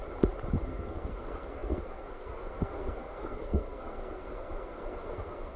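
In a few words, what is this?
camera handling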